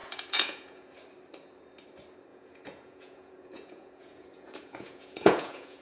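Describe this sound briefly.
Small steel screws and metal parts clinking and tapping against an Autolite 2100 carburetor as the air-horn screws are picked up and fitted. The clicks are scattered and irregular.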